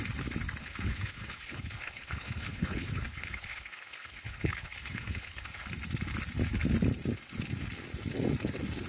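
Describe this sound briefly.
Water gushing steadily from a plastic pipe spout and splashing into a stone fountain trough, with uneven low rumbling underneath that rises and falls.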